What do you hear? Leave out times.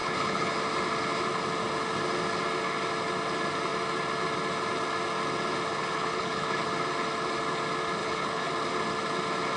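Honda Ruckus scooter running at a steady cruising speed: an even engine and drivetrain hum that never changes pitch, over a steady rushing noise.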